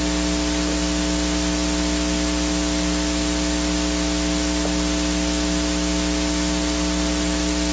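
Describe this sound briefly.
Steady electrical mains hum with constant hiss, and a few faint clicks scattered through.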